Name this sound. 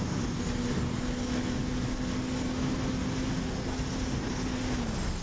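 motorcycle engine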